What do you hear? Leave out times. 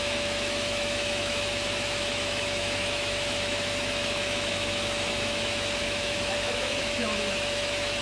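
Sliding-table table saw running steadily, its motor and spinning blade giving a constant whine over a dense hum.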